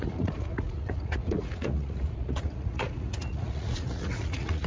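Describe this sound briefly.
Rustling and knocks from a phone being carried and jostled while getting into a car.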